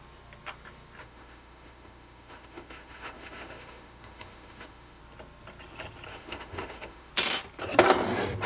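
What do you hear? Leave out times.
Metal transmission parts and hand tools clinking as a Harley-Davidson four-speed transmission's shifter cover is taken apart.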